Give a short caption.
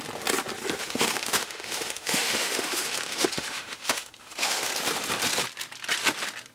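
Paper packing and a cardboard box crumpling and rustling as they are handled, with many small crackles; a white paper bag is pulled out of the box.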